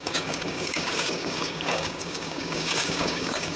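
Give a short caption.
Hands kneading wheat-flour dough for paratha: irregular soft slaps, squishes and light taps.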